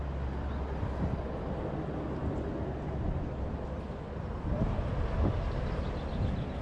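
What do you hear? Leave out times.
Road traffic: a pickup towing a trailer drives past.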